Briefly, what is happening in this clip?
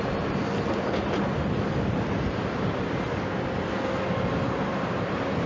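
CAT 329E and Hitachi 250LCN tracked excavators working together, diesel engines running steadily under load while their buckets dig and dump gravel and earth, with a few short knocks through the run.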